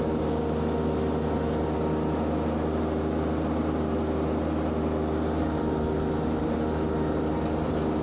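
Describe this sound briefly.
Mini skid steer's engine running steadily at working throttle.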